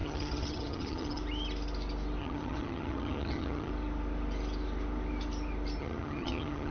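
Cockatiels giving short chirps and rising calls, several times, over a steady hum.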